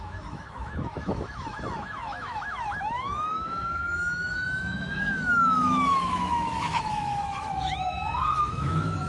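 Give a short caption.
Police car siren.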